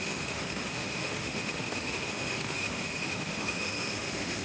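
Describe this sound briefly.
Helicopter in cruise flight heard from inside the cabin: a loud, steady rush of engine and rotor noise with a high, steady whine on top.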